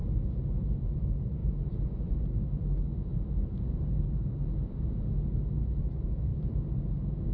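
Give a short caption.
Airbus A320's CFM56-5A1 engines at idle, heard inside the cabin while the aircraft taxis.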